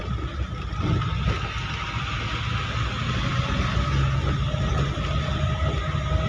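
Engine and tyre noise of a moving vehicle heard from inside its cabin: a steady low rumble with a faint constant whine above it.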